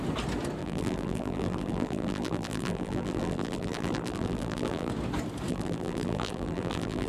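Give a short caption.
Narrow-gauge railway carriage running steadily along the track: a continuous rumble of wheels on rail with frequent clicks and knocks from the rail joints and running gear.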